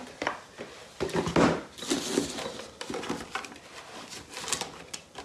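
Handling noise close to the phone's microphone: scattered clicks, taps and rustling, with one sharp knock about one and a half seconds in.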